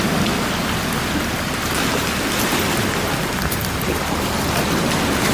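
Steady wash of small waves on a pebble and gravel shore, with faint scattered crunches of steps on the gravel.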